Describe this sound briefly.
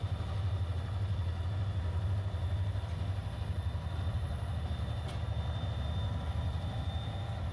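EMD diesel-electric locomotives, two SD40-3s and an SD38-2, running as they pull a cut of tank cars past, their engines pulsing steadily in a deep low note. A steady high whine sits over the engine sound.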